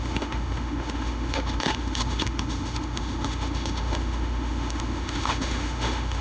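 Clear plastic bag crinkling and crackling as it is handled, with a sharp click about one and a half seconds in.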